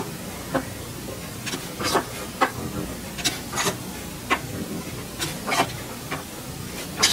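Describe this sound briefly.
USB thumb drives being stood on end one by one on a tabletop.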